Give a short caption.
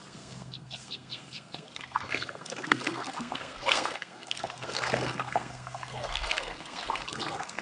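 River water splashing and trickling around a kayak in small, irregular splashes.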